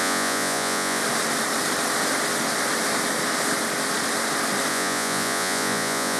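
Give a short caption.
Centurion Falcon Barefoot ski boat's engine running steadily at towing speed, under the rush of the churning wake and wind on the microphone.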